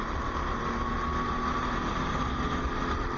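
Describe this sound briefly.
Go-kart engine at racing speed heard from on board, its pitch climbing slowly along each straight and falling back for the corners, several times over, with a heavy low rumble underneath.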